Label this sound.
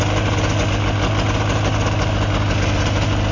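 snowmobile engine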